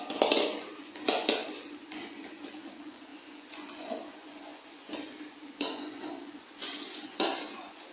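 Plastic storage containers being handled and set down on a wooden tabletop, giving irregular light clacks and knocks, with a plastic grocery bag crinkling as items are taken out.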